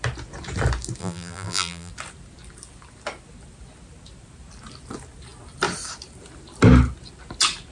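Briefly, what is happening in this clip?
A person chewing food close to the microphone.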